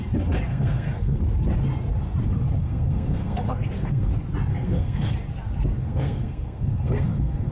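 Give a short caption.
Hong Kong Peak Tram funicular car running on its rails, heard from inside the passenger cabin.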